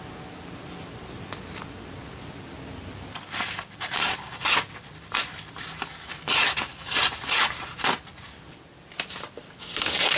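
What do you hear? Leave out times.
Homemade folding knife, its blade made from an old scissor blade, slicing through a sheet of paper in a series of quick, sharp cuts: a paper-cutting test of the edge.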